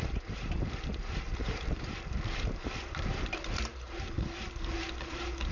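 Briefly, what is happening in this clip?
Mountain bike rolling fast over a gravel fire-road, recorded on a GoPro Hero 5 Session action camera: wind buffeting the microphone, tyre noise and frequent rattles and knocks from the bike over rough ground.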